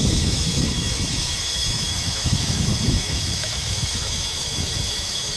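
Steady hiss of compressed gas flowing from a cylinder through a fill tube into a large latex weather balloon, with wind rumbling on the microphone beneath it.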